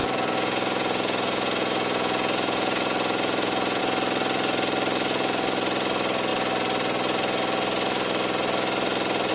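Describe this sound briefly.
Portable generator's engine running on wood gas from a homemade gasifier.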